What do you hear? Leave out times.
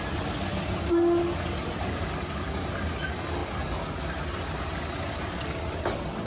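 Escalator running with a steady low rumble.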